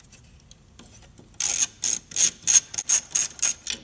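Hand socket ratchet wrench clicking in quick strokes as it spins a nut off, about eight short ratcheting bursts beginning nearly one and a half seconds in.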